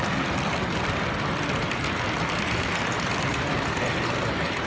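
Model freight train running past on its track, a steady rolling noise with light, quick ticking of wheels over the rails, over the constant murmur of a busy room.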